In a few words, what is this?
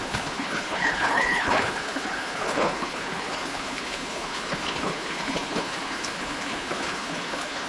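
stream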